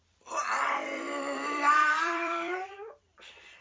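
A man's long, drawn-out wail of distress, lasting about two and a half seconds and rising in pitch at its end, acted out as a show of feeling overwhelmed. It is followed by a short, fainter breathy exhale.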